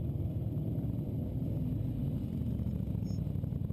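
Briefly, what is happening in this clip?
A line of quad bikes (ATVs) riding slowly past one after another, their engines running steadily and the pitch rising and falling as each quad goes by.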